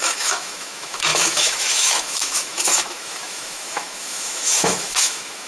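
Soft, scattered rustles and knocks of someone moving and handling things close to the microphone, with two knocks in quick succession about four and a half seconds in.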